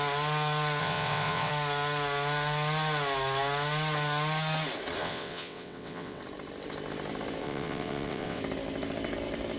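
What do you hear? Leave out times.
Chainsaw cutting jackfruit tree branches: three stretches at full throttle, its pitch dipping and wavering under load, falling back to a lower, quieter run between cuts.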